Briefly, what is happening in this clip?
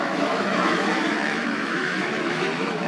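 Several motocross dirt bikes riding the track, their engines revving up and down continuously with pitches rising and falling as they pass.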